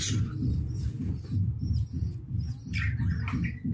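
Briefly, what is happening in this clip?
Budgerigars chirping: many short, high chirps throughout.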